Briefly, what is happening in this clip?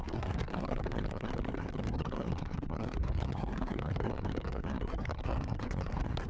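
Loud, steady wind rush over a helmet-mounted camera's microphone on a motorcycle at highway speed, with the bike's running and road noise blended underneath.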